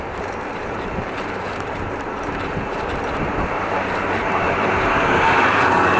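A motor vehicle approaching on the road, its noise growing steadily louder and peaking near the end.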